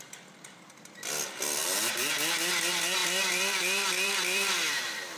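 Stihl 088 two-stroke chainsaw idling, then revved up about a second in and held near full throttle for about four seconds, its pitch wavering, before dropping back to idle near the end.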